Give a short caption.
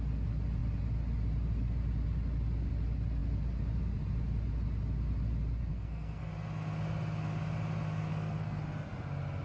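Steady low diesel drone of harvesting machinery heard from inside a tractor cab running beside a John Deere 9660 STS combine harvesting corn.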